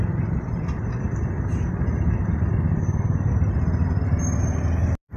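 Steady motor-traffic noise from motorcycles and cars moving slowly along a lane, with the sound cutting out for an instant near the end.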